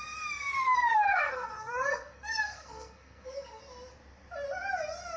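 Puppy whining and howling: a long cry sliding down in pitch, a few short whimpers, then a steadier wavering whine near the end. It is begging to be let out of a shut room.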